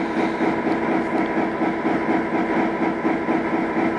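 Serbian Railways class 661 (EMD G16) diesel locomotive, its 16-cylinder two-stroke EMD 567 engine idling at standstill: a steady hum with a regular pulse.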